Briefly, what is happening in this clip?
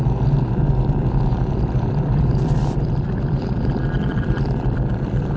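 Experimental electroacoustic drone: a dense, steady low rumble.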